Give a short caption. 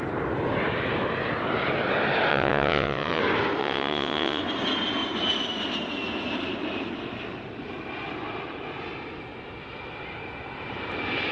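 Twin General Electric TF34 turbofan engines of an A-10C Thunderbolt II in flight.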